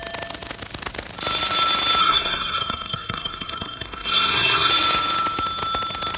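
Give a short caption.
Stylised telephone ringing.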